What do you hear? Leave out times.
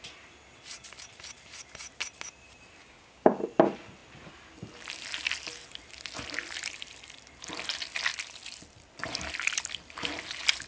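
Raw minced beef being mixed by hand in an earthenware bowl.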